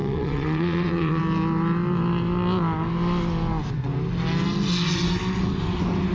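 Side-by-side UTV engine running hard at high revs, easing off briefly about three and a half seconds in and then pulling again.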